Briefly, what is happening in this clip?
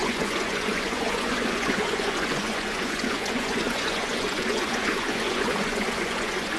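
Shallow, rocky stream flowing steadily, water trickling and rippling over stones.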